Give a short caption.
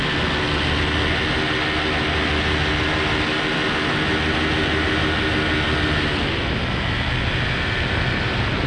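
Propeller engines running steadily in flight, a constant motor hum with several held tones.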